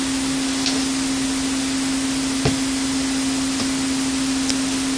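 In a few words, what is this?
computer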